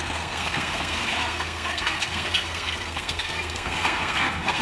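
Caterpillar hydraulic excavators' diesel engines running steadily, with clinking and clattering of breaking demolition rubble, busiest about four seconds in.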